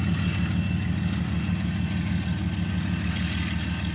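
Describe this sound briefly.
GE ES44DC diesel locomotive, pushing as the rear distributed-power unit of an intermodal train, its V12 engine running with a deep, steady rumble that slowly fades as it moves away.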